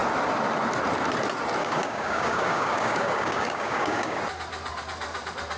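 Miniature railway passenger carriages rolling past on the track, the wheels rumbling with scattered sharp clicks. About four seconds in this gives way to a quieter, steady sound with a fast regular beat from a small coal-fired steam locomotive approaching.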